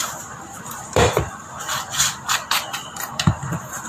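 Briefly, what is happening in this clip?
Light clicks and taps of seasoning shakers and a metal spoon against a bowl.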